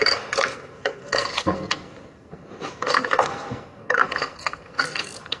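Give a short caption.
Socket ratchet clicking in several short bursts while turning a spark plug in its well in the engine's valve cover.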